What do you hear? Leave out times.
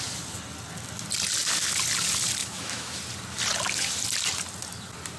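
A soft sand-cement block crumbled by hand into a basin of water: gritty crunching and crackling as it breaks.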